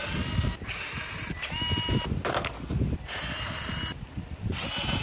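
Cordless electric screwdriver whirring in several short bursts as it backs out the plastic housing screws of a battery strapping tool, with knocking and handling of the tool on the bench in between.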